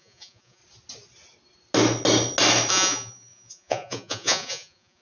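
Hammer-like knocks on the bare Honda D16Y7 engine block at the crankshaft and connecting rods. There are four hard, ringing metal strikes in quick succession, then about five lighter knocks a second or so later.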